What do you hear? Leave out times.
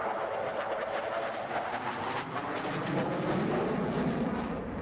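MiG-29's twin Klimov RD-33 turbofans running loud as the jet flies past.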